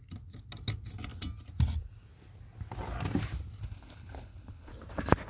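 Scattered small plastic clicks and rustling from hands handling the brake pedal switch and its wiring connector, with a sharper click near the end.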